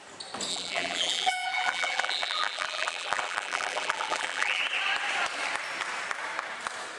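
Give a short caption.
Basketball game on a hardwood court in a large echoing gym: the ball bouncing, sneakers squeaking and players calling out.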